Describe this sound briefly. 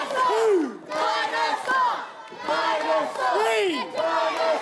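A crowd of excited children shouting and cheering together in high voices, in waves with brief lulls.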